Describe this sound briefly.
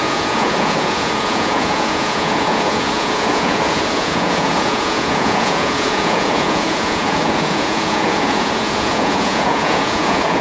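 Tobu 1800 series electric train running at speed, heard from the vestibule deck of a motor car: a steady, loud rumble of wheels on rail mixed with traction-motor noise, with a faint steady whine in it.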